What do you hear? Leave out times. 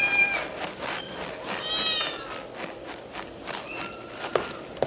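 Cats yowling and meowing over and over, many short calls that slide up and down in pitch, mixed with scattered knocks and clatter.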